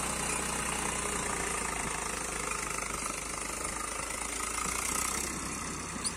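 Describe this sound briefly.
Eicher 380 tractor's diesel engine running steadily under load as it pulls a cultivator through wet soil.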